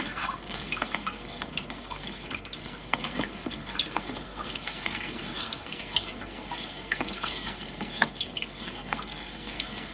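Small plastic spoon stirring and scraping wet oat pulp in a fine strainer, helping oat milk through the mesh: faint, irregular little clicks and scrapes.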